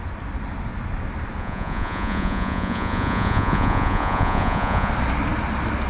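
A minibus driving past close by on the road, its engine and tyre noise swelling to a peak about halfway through and then easing, over a steady low rumble of traffic.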